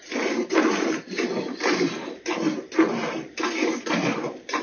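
Hand-milking a cow into a metal pail: the teats are squeezed in turn, and each squirt of milk hisses into the frothy milk in the pail in a steady rhythm of about two squirts a second.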